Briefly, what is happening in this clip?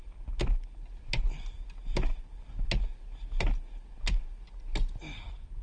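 Hatchet chopping into a limb of a fallen ponderosa pine.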